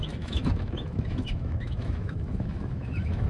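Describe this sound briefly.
A hang glider's frame clicking and creaking as it is lifted off a vehicle rack and carried, with footsteps on dry dirt, over a low wind rumble on the microphone.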